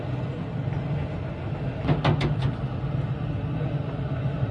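Steady low roar of a gas burner fed from a cylinder, heating a pot of oil with chips deep-frying in a wire basket. A few quick metallic clicks come about two seconds in.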